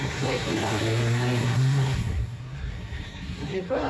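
An indistinct voice over a rushing noise with a low hum, which swells about a second in and fades again.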